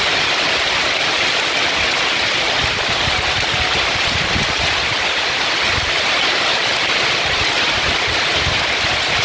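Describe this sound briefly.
Heavy rain pouring down steadily, an even rushing hiss.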